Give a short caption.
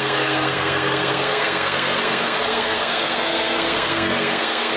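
A power tool working wood runs loudly, a harsh noise over a steady hum.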